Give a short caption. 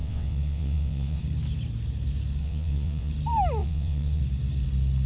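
A steady low rumble.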